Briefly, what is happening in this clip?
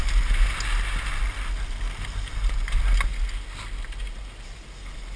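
Wind buffeting a helmet-mounted camera's microphone and mountain bike tyres rolling over gravelly dirt, with scattered clicks and rattles from the bike.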